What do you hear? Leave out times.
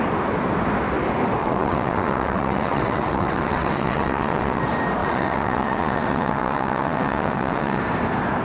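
Embraer Legacy 500 business jet's twin turbofan engines on landing approach, passing overhead.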